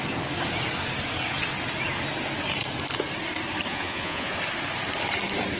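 Steady hissing outdoor background noise with no clear single source, broken by a few sharp clicks about two and a half seconds in as the camera is moved and panned.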